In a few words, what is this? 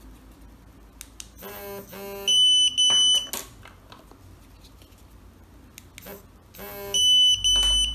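alarm tester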